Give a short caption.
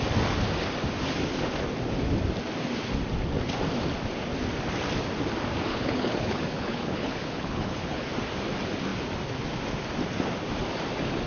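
Wind buffeting the microphone over the steady wash of waves, with a large motor yacht's hull and bow wake hissing through the choppy water as it passes.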